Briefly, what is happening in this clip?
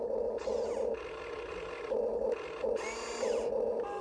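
Radio-controlled excavator working.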